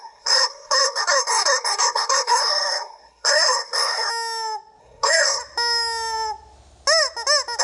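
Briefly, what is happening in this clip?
Yellow rubber chicken toy squeezed again and again, each squeeze forcing out a loud honking squawk that arches up and down in pitch, many trailing into a held, slightly falling note. The squawks come in quick runs with short pauses between.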